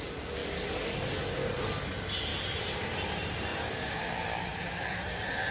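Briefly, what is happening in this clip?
Steady outdoor street noise, mainly a low rumble of the kind that traffic makes.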